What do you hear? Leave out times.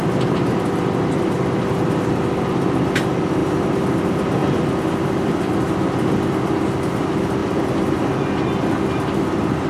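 Cabin noise of a KiHa 261 series diesel railcar running at speed: steady diesel engine drone under wheel and rail rumble.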